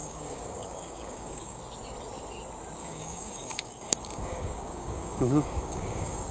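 Insects trilling steadily and high-pitched in summer grass, with low rustling and a few knocks growing louder from about three and a half seconds in.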